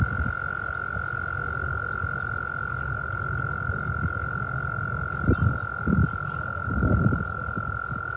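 A frog calling in one long, steady, high trill that stops near the end with a slight drop in pitch. A few low thumps come in the middle of it.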